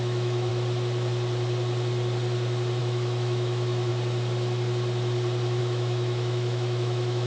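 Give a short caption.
A 10 kW Dura Power induction heating system running at 95% power: a low, steady hum with a steady higher tone over it and an even hiss, unchanging as the coil heats a steel hub to debraze its carbide bits.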